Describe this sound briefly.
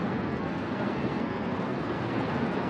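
Steady low rumble and rush from the CSL Welland, a Great Lakes bulk carrier, passing close by.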